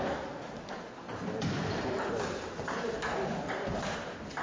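Table tennis rally: the ball clicking sharply off the bats and the table in quick back-and-forth succession, with a heavier thump about a second in.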